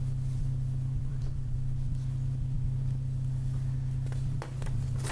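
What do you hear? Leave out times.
A steady low hum at a constant pitch.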